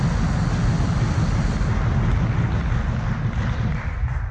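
Spectators cheering and clapping, loud, with a deep rumble underneath, easing off near the end.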